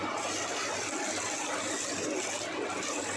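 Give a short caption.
A hand mixing chopped raw mango pieces with chili powder and ginger-garlic paste in a steel vessel: soft, uneven rustling and shuffling of the coated pieces, in repeated strokes. A faint steady hum lies underneath.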